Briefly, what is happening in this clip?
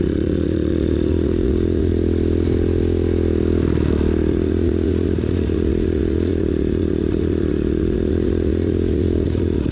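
Dirt bike engine running steadily at trail-riding speed, its note rising and falling a little with the throttle.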